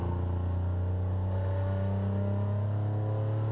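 1981 Porsche 911 SC's air-cooled 3.0-litre flat-six pulling under acceleration, heard inside the cabin; after a short break right at the start, its pitch climbs steadily as the revs build.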